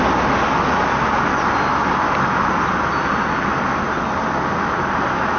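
Steady rushing noise of Yosemite Falls' water, heard from a distance at high spring flow.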